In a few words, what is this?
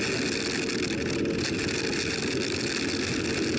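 wind noise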